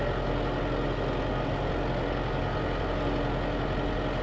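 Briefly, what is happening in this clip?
Diesel engine running steadily under load. Its pitch rises and drops back several times as it is revved and eased off.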